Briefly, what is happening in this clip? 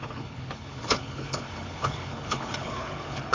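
Scattered clicks and light knocks as a universal door-lock actuator and its metal lock rods are handled and fitted inside a bare car door, over a steady low hum.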